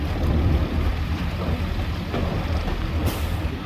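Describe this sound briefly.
Heritage first-generation diesel multiple unit under way, its underfloor diesel engine and wheels on the track making a steady low rumble, heard from an open window with wind on the microphone.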